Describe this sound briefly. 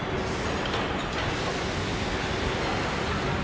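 Steady rumble and clatter of a truck assembly line's conveyors and overhead body carrier running as a pickup body is lowered onto its chassis.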